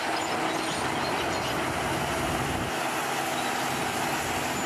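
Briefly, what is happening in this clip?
Heavy diesel machinery running steadily: Hyundai crawler excavators digging and loading dump trucks, with the trucks' engines running alongside.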